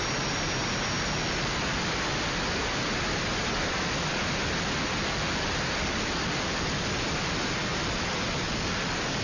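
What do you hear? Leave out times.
Steady loud rushing noise of the twin 70 mm electric ducted fans and airflow on an A-10 Warthog RC model jet in flight. It is picked up by the onboard FPV camera microphone and carried over the analog video link, which adds hiss.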